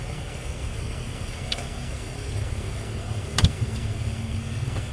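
Small screwdriver pushing at the catches of a refrigerator's plastic lamp cover: a faint click, then a sharp click a couple of seconds later, over a steady low hum.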